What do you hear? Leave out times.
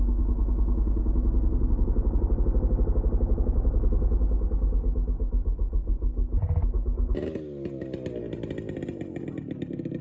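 Yamaha RX100's two-stroke single-cylinder engine revving hard under heavy load, straining to tow a tractor by rope while its rear tyre spins.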